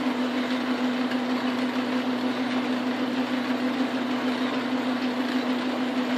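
Metal lathe running slowly in back gear while a 3/4 inch reamer cuts a bore in the chucked workpiece: a steady machine hum with one constant low tone.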